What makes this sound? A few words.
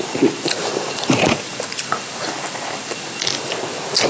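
eating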